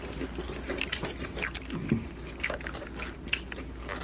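Close-up chewing on battered, deep-fried onion rings, with a scatter of short, soft crunches.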